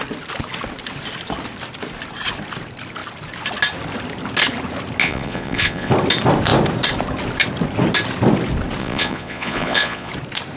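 Sword fight clashes: a quick, uneven series of sharp ringing clangs, about a dozen, starting about three and a half seconds in, over a steady background noise.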